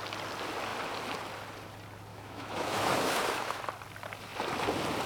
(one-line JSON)
{"title": "Corniglia, south beach side - waves and pebbles", "date": "2014-09-06 11:58:00", "description": "the beach in Corniglia is made of round stones in an average size of a tennis ball. all stones are smoothly shaped by the waves. grainy sound of pebbles rolling in the waves.", "latitude": "44.12", "longitude": "9.72", "altitude": "14", "timezone": "Europe/Rome"}